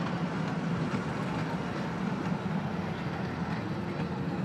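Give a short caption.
Kiddie train ride running on its rails: a steady rolling noise of the wheels and drive, heard from aboard the ride, with people's voices faintly behind.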